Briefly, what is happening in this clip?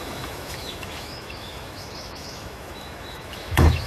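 Croissant dough being kneaded by hand on a wooden cutting board.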